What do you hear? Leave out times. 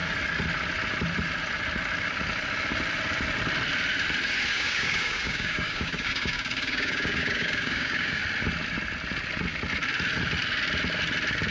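KTM 690 Enduro R's single-cylinder four-stroke engine running steadily as the bike is ridden along a rough trail.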